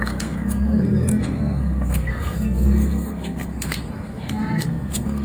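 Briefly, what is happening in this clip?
Plastic photocard sleeves and cards being handled, giving a string of light clicks and rustles over a low steady hum. A few short falling bird chirps sound faintly now and then.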